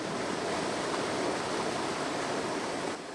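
Creek water pouring out of corrugated culvert pipes into a pool, a steady rushing churn of white water from the creek's returning flow. It turns somewhat quieter a little past two and a half seconds in.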